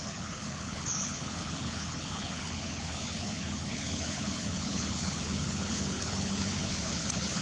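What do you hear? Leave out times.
Steady low rumbling background noise that slowly grows louder.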